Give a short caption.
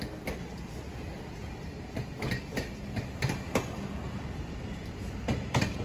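A CSX track geometry train led by a GE B40-8 diesel locomotive passing close by.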